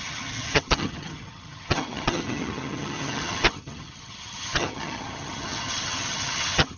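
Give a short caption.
Aerial fireworks bursting overhead.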